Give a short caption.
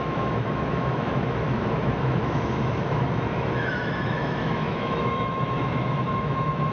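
MBTA Red Line subway train pulling out of an underground station, running steadily with its wheels squealing in thin, high, drawn-out tones.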